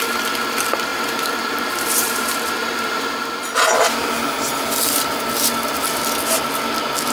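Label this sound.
dishes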